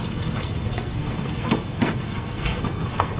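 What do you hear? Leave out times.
Close-up mouth sounds of people chewing pizza: small wet clicks and smacks scattered throughout.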